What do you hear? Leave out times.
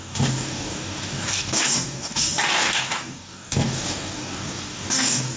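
Horticultural tray destacker separating black plastic plant trays from a stack onto a conveyor.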